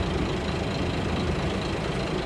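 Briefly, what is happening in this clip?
Kashima Rinkai Railway 6000-series diesel railcar running, heard from inside the passenger cabin: steady engine and rail noise as it comes out of a tunnel.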